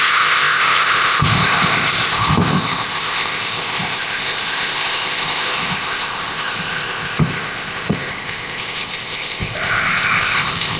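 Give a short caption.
Crepe batter hitting a hot oiled nonstick frying pan: a loud sizzle that starts suddenly and slowly dies down as the thin crepe sets. A few sharp knocks of pan or utensil, the loudest late on.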